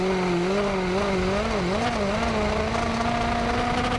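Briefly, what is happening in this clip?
Four-cylinder Ecotec engine of a dirt-track midget race car, heard onboard, running hard through laps.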